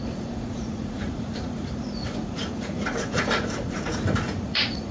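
Metal clicks, knocks and rattles from a push mower's handle being worked loose from its mount on the deck. They start about halfway through as a quick run of taps, with one sharper knock near the end.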